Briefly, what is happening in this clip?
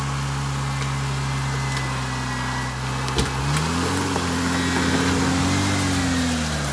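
Jeep Wrangler engine running at low revs while the Jeep crawls over rocks and ruts, the revs dropping and picking back up a few times.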